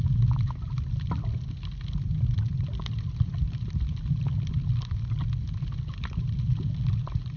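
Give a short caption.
Muffled low rumble of sea water heard from underwater, swelling and easing irregularly with the water's movement, with faint scattered clicks and crackles.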